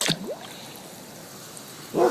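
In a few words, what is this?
dog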